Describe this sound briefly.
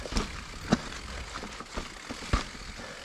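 Full-suspension mountain bike (a Giant Reign 29er) rolling fast down rough trail.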